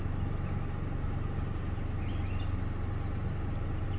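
A steady low engine hum, like a motor vehicle idling. Short bird chirps come and go over it, with a brief high buzzy trill a little past halfway.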